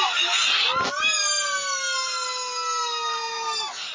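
A few short voice sounds, then a long drawn-out cry held for nearly three seconds, its pitch sinking slowly before it cuts off abruptly.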